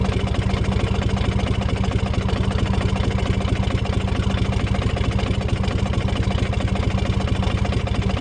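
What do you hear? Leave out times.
Yamaha 71N (D200KH) 74 hp inboard boat engine running steadily just after starting, with a low, even note. The seller says it is running with a good sound.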